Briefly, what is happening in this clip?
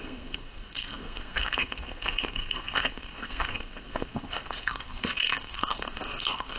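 Close-miked chewing and biting of Domino's cheese pizza, with crunchy crackles from the crust.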